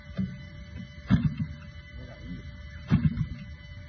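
A model aircraft engine being hand-flipped with a chicken stick to start it. The stick knocks on the propeller three times, twice sharply, about two seconds apart, and each flip gives a brief low sputter that dies away without the engine catching.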